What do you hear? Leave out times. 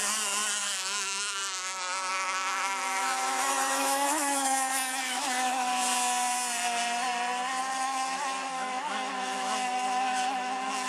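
Two radio-controlled racing boats running at speed, their motors making a continuous buzzing whine whose pitch wavers gently up and down as they run and turn.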